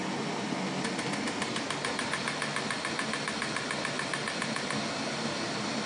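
Electromagnetic muscle-stimulation (EMShape) handles strapped on the thighs clicking in a rapid, even train of about eight pulses a second, starting faintly about half a second in, growing louder, and stopping about four and a half seconds in, over the machine's steady hum.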